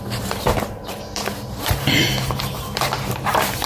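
Scattered handling noises from a cross-stitch kit being unpacked: a series of short taps and knocks, with a brief rustle of the stiff canvas or its packaging about two seconds in.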